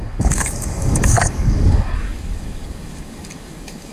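Metallic jangling with rustling grass in the first second and a half, then fading: pliers and the lure's hooks being worked at the mouth of a landed largemouth bass to unhook it.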